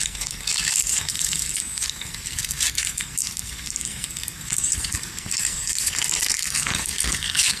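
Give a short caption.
Clear plastic grafting tape crinkling and crackling in irregular bursts as it is stretched and wrapped around a mango graft.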